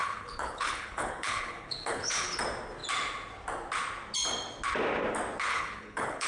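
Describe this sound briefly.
Table tennis rallies.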